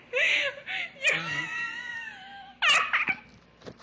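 A young woman laughing hard: breathy gasps, then a long, high-pitched held laugh from about a second in, and a short, loud burst of laughter near the end.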